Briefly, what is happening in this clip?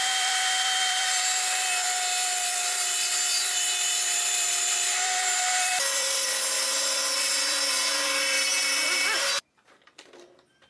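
Table saw running with its blade spinning, a steady high whine.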